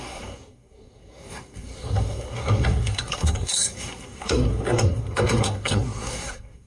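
Large steel pipe wrench turning a threaded gas pipe joint tight: irregular metal clicks and scrapes as the wrench jaws bite and slip on the pipe and the doped threads turn. The sharpest click comes a little under four seconds in.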